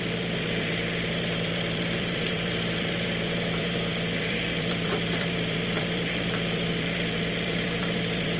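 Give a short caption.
John Deere 3032E compact tractor's three-cylinder diesel engine running steadily.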